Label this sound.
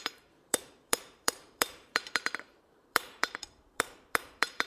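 hammer on anvil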